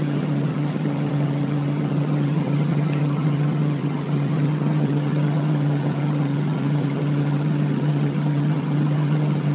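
Steady low hum with a faint even hiss, unchanging throughout: background room noise with no distinct event.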